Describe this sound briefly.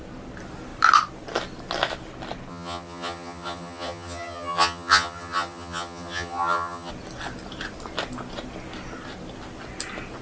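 Raw carrot bitten and chewed close up: a run of crisp crunches and snaps, a few much louder bites standing out among quieter chewing.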